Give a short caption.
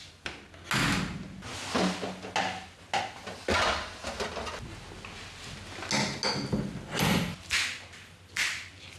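A series of irregular knocks and clanks from hard parts being handled, tapped or set down in a workshop. A few of them ring briefly, like metal.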